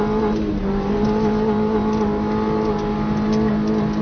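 Corsa hatchback's engine held at high revs, its pitch staying steady, heard from inside the cabin while the car is driven hard.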